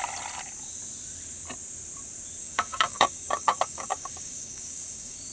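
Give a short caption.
Insects chirring steadily and high-pitched in the background.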